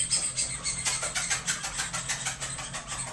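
A green plastic squeaky dog toy squeezed over and over to catch a dog's interest: a quick, even run of short, high squeaks.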